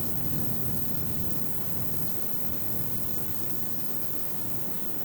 Wolbrom, Polska - insects
Zoom H4N, recording of insects in the grass.